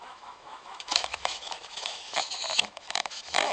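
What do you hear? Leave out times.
A doe goat's low, cluck-like murmuring calls to her newborn twin kids, coming in short runs with pauses between, with a few scattered knocks and clicks.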